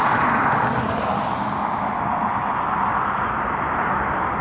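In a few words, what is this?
vehicle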